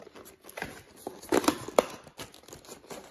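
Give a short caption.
Cardboard retail box being opened and a clear plastic clamshell tray pulled out of it: irregular rustling, scraping and crinkling of cardboard and plastic.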